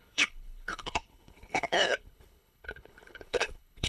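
A plastic groan tube being tipped over and back, giving a few short groaning, animal-like calls, one sliding down in pitch midway.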